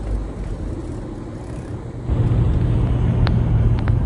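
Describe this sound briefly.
Low, steady road rumble of a moving car heard from inside the cabin, with the drone of passing traffic.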